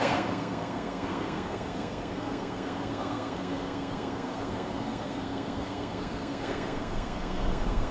Shuk ha-Katsavim St, Jerusalem - Suq
The Suq in the Old City of Jerusalem. Early in the morning, most of the stores are still closed but a few merchants have already started working.
מחוז ירושלים, מדינת ישראל, 20 March, 08:30